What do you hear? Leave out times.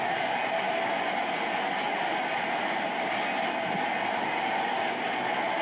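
Steady machinery drone inside a steamship.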